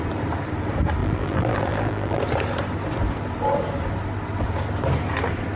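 Handling noise from an amplifier circuit board being turned over and set down on a workbench: a few light clicks and knocks, the loudest about four and a half seconds in, over a steady low hum. Two faint high falling chirps come near the end.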